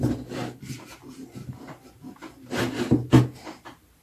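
A hand rubbing over a carved, stained wood surface: scratchy rubbing strokes in two spells, the second, about two and a half seconds in, the louder.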